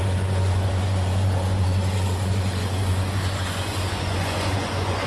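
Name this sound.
freight train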